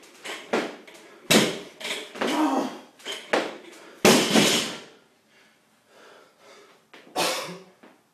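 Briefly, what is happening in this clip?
Barbell loaded with bumper plates (185 lb) coming back down to the floor after each power clean.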